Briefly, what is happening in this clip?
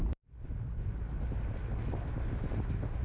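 A four-wheel drive driving along a sandy bush track: steady low engine drone with wind noise on the microphone.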